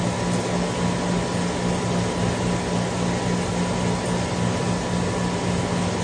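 Steady low machine hum with a faint thin whine above it, unchanging throughout.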